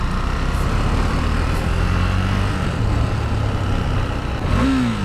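KTM Duke 390's single-cylinder engine running under way, with one short rev that rises and falls in pitch about four and a half seconds in.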